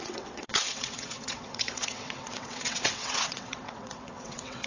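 Crinkly plastic snack packet being handled and opened: a run of irregular sharp crackles that starts just under a second in.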